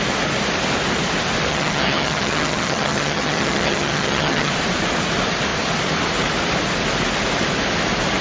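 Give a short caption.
Waterfall: a steady, even rush of falling water with no distinct splashes or breaks.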